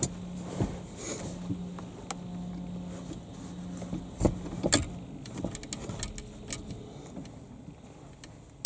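Automatic car wash gantry's electric drive humming steadily at one low pitch, stopping after about four seconds. Two sharp knocks follow about half a second apart, then scattered light ticks.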